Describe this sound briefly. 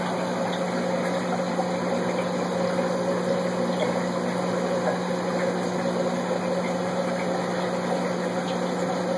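Aquarium pump running.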